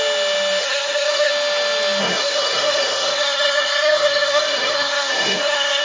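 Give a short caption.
Router spindle of a homebuilt CNC mill running with a steady high whine as its bit cuts florist foam. Beneath it, lower motor tones slide up and down several times as the machine's axes speed up and slow down.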